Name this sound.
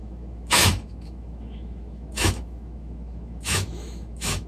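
cordless drill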